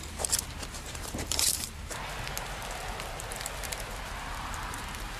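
Scattered crackles and taps of footsteps and raindrops on a wet, leaf-covered forest path. From about two seconds in, a steady light hiss of rain joins them.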